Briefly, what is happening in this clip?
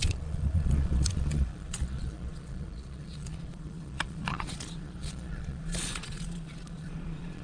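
Metal clinks of a bungee cord's hook and a steel stake being clipped together, over a steady low hum.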